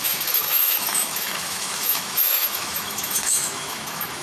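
Irregular light metallic clinks and jingles from the iron chain on a captive elephant's foreleg.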